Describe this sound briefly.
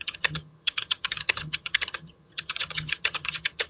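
YC96 mechanical keyboard with Kailh BOX Jade switches, an extremely clicky switch, typed on in fast runs of sharp clicks broken by short pauses. The keyboard sits on a deskmat.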